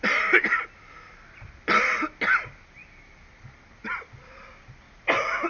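A person coughing in four short bouts, three of them quick doubled coughs.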